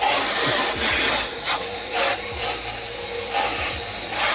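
Garden hose spray nozzle washing out a dirty HVAC blower wheel (squirrel cage), the jet of water hissing against the metal blades and swelling and easing as the stream is moved around.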